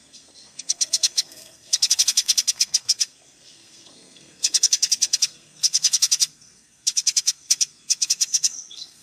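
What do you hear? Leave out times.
Eurasian tree sparrows chattering harshly.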